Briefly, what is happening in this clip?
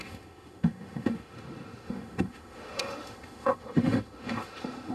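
Honey bees buzzing in a low steady hum, broken by several sharp knocks and scrapes of wooden hive boxes being set down and shifted into place.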